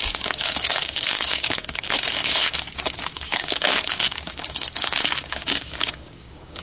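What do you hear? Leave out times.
Plastic wrapping crinkling and tearing, with many small crackles, as a sealed trading-card box is unwrapped and opened.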